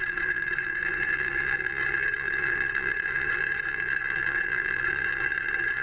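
Tractor and towed GKB aerator running steadily across the pitch: a constant machine drone with a steady high whine on top.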